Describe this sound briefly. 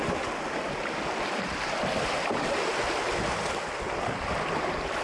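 Fast river water rushing and splashing around a canoe running a rapid, with wind gusting on the microphone in short low jolts.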